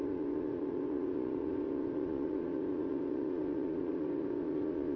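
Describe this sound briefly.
Triumph Thruxton R's 1200 cc parallel-twin engine at full throttle, shifting up through the gears.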